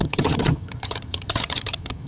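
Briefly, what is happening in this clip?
Clear plastic sticky tape crinkling, sticking and peeling right against a microphone, heard as many close, sharp crackles and scrapes.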